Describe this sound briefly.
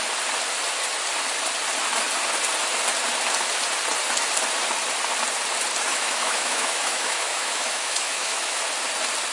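Heavy rain falling steadily: a dense, even hiss with occasional sharper ticks of single drops.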